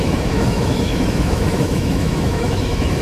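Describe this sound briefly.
Empty covered grain hopper cars of a freight train rolling past at about 50 mph: a steady loud rumble of steel wheels on the rails. A faint steady tone sits over the rumble.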